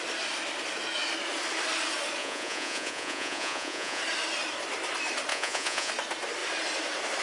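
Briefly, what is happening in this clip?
Double-stack intermodal freight cars rolling past at speed: a steady, loud rush of steel wheels on rail, swelling and easing slightly as the cars go by.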